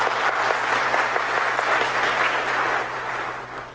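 A congregation applauding, fading away over the last second.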